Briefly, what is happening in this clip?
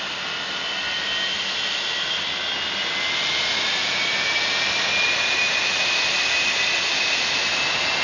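English Electric Lightning's Rolls-Royce Avon engine start.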